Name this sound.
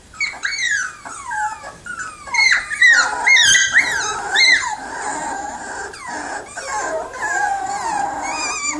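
puppy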